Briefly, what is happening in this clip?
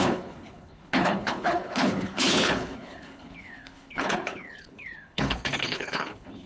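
Cordless drill/driver running in many short bursts as it backs screws out of the aluminum sheet-metal housing of a walk-in cooler evaporator, with thunks from the metal.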